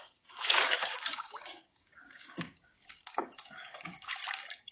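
Water splashing and dripping from a wet fishing net as it is hauled by hand into a small boat, with a louder rush of water about a second in, then smaller drips and rustles of the net.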